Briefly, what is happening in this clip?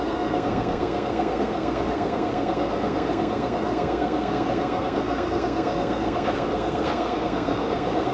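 Steady machine-like background hum carrying a constant mid-pitched tone, with a few faint ticks.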